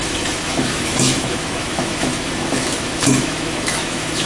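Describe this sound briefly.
Eating sounds: a fork clinking in a salad bowl, and chewing.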